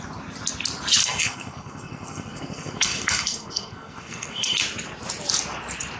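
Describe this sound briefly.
Baby monkey sucking milk from a feeding bottle.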